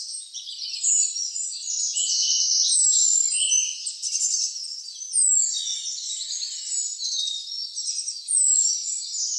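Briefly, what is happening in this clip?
High-pitched nature ambience of chirping and trilling.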